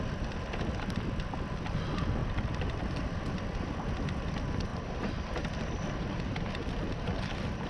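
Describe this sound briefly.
Bicycle riding along a paved trail: steady wind rush on the microphone over the hum of tyres rolling on asphalt.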